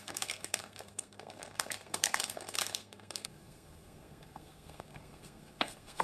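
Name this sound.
plastic packaging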